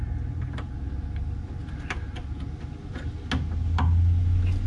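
Light clicks and ticks of plastic wiring connectors and harness being handled as a connector is pushed onto its plug, half a dozen scattered taps, over a low hum that grows a little stronger in the second half.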